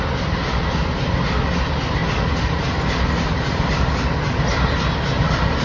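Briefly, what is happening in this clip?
Norfolk Southern GE AC44C6M diesel locomotive hauling a rock ballast train: engine running and wheels rolling on the rails, growing steadily louder as it draws near and passes.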